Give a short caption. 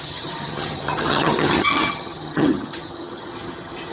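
Tire-shop work noise: scattered knocks and clanks of wheels and tools being handled.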